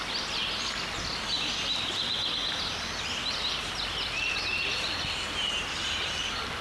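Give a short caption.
Several songbirds singing and chirping.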